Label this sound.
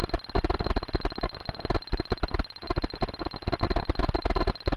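soundtrack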